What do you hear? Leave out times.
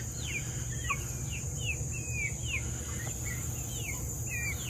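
Flock of young chickens cheeping and clucking: many short, high chirps, each a quick hooked glide in pitch, repeating all through.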